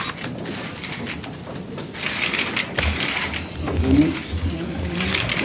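Many press photographers' camera shutters clicking rapidly together in several bursts of rattling clicks.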